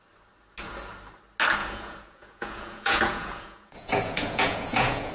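Kitchenware being handled on a stovetop: three separate sharp knocks spread over a few seconds, then a quick run of light clicks and clinks near the end.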